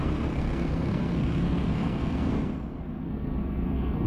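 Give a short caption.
Motorcycle running steadily at road speed, its engine note under a heavy rush of wind on the microphone.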